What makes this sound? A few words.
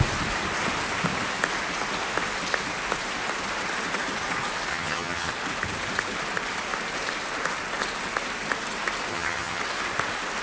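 applause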